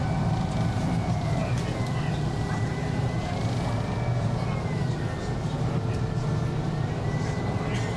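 Steady low drone of an Uber Boat water taxi's engines under way, with a thin high whine that slowly wavers up and down in pitch.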